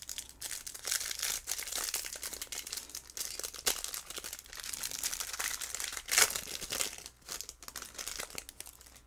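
Bowman's Best trading-card pack wrapper being torn open and crinkled by hand, a dense crackle, loudest about six seconds in, dying away near the end as the cards come out.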